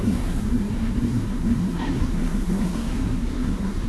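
DRC1000-series diesel railcar running at about 30 km/h: a steady low rumble of its diesel engine and wheels on the rails.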